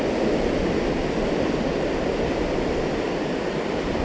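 Steady rushing roar of fast-flowing spillway water, with wind across the microphone.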